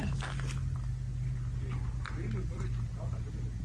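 Portable 12-volt air compressor running with a steady hum, inflating air mattresses.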